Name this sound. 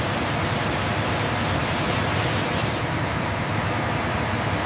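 rushing water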